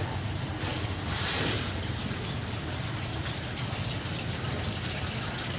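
Steady outdoor background noise with a low rumble and a constant high, thin tone, swelling briefly about one and a half seconds in.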